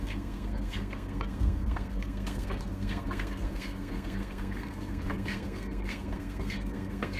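Plastic spoon stirring a thick coffee-and-conditioner mixture in a bowl, ticking lightly against the sides about twice a second.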